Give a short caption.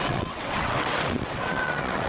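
Wind buffeting the microphone over small waves washing onto a sandy beach, a steady rushing noise.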